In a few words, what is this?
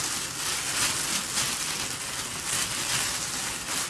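plastic bag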